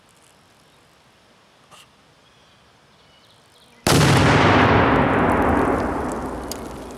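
One 1 lb Tannerite binary exploding target detonating inside a watermelon, set off by a .223 rifle bullet: a single sudden loud boom about three and a half seconds in, followed by a long rolling echo that fades away over about three seconds.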